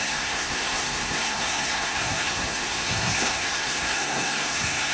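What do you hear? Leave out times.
Steady hiss of steam in the cab of steam locomotive No. 40.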